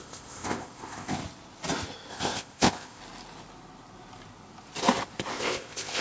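Booted footsteps crunching on snow-dusted leaf litter, a step about every half second, pausing for about two seconds midway and then starting again.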